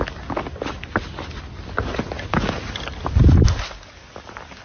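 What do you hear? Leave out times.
Hiking shoes stepping and scuffing across rock boulders: irregular footfalls and short scrapes.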